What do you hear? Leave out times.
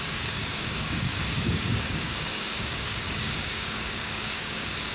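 Steady hiss.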